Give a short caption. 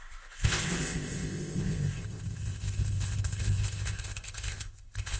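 Pickup truck engine cold-starting.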